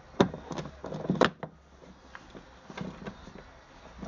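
Hand tool and fingers working at the screws of a plastic inner wheel-arch liner: irregular light clicks and knocks, the sharpest about half a second and about one and a half seconds in.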